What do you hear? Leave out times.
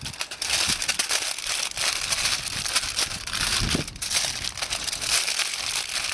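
Aluminium foil lined with greaseproof paper crinkling and crumpling as it is folded and pressed by hand into a food parcel, with a few low thuds.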